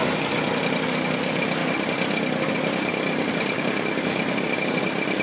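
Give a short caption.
Electric RC model Cub, with an E-flite Power 60 motor and propeller, flying past low.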